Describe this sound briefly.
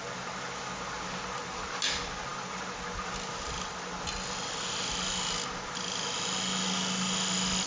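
A traditional-grind bowl gouge cutting the outside of a spinning basswood bowl on a wood lathe, taking a clean-up cut over torn end grain.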